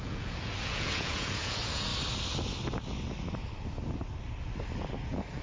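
Car driving along a road: steady low wind rumble on the microphone with tyre noise. A hiss swells and fades about one to three seconds in, followed by scattered light ticks.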